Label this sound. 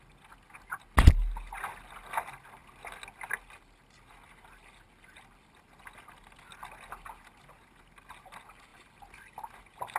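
kayak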